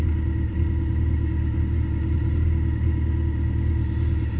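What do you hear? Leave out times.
Motorcycle engine idling steadily up close, a continuous low rumble, while other motorcycles ride slowly past.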